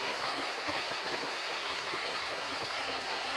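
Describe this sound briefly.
Shallow rocky creek flowing fast through a riffle: a steady, even rushing and splashing of water.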